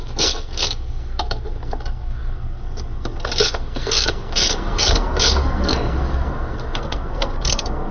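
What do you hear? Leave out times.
A ratchet wrench with a T30 Torx bit clicking in short runs as the bash plate bolts are loosened one after another, over a steady low rumble of traffic.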